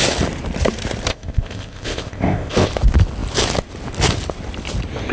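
Footsteps crunching and rustling through dry leaf litter on a forest trail, a step roughly every three-quarters of a second.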